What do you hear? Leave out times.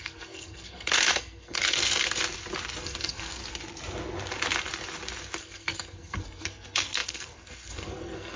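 Gym chalk crumbled and crushed by hand: irregular crunching and crackling of chalk chunks and powder, with sharper, louder crunches scattered through.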